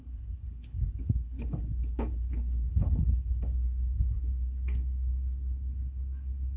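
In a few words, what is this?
wiring connector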